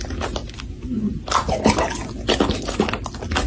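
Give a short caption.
Dog biting and chewing a piece of cooked chicken breast: a run of sharp, separate wet crunches and smacks.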